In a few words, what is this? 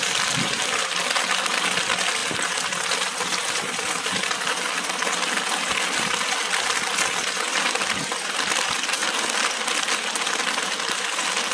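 rain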